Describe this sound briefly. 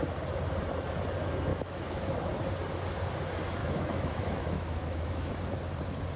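Caterpillar 6015B mining excavator working: its diesel engine runs loud and steady with a low hum under the noise of rock and dirt being dug and dumped into a dump truck bed.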